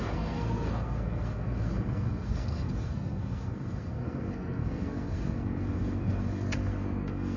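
Car cabin noise heard from inside a moving car: a steady low engine and road rumble. There is a brief click about six and a half seconds in.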